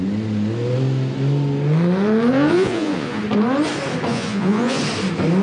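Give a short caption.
Nissan 180SX's 1JZ straight-six being driven hard.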